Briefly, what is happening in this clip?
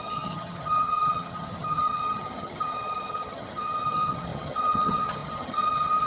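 Fire truck's reversing alarm beeping steadily as the truck backs up, with its engine humming underneath.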